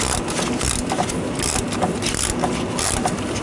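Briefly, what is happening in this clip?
Hand ratchet with an E8 socket clicking as it backs out an oil filter housing bolt.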